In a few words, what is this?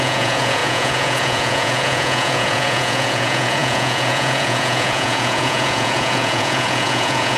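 metal lathe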